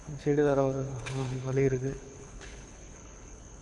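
A steady high-pitched insect trill, typical of a cricket, runs throughout. A man's voice sounds over it for about two seconds near the start.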